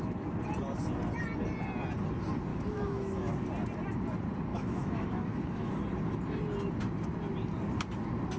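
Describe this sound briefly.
Steady, unbroken jet engine and airflow noise heard from inside an airliner's cabin as it descends on approach to land, strongest in the low range.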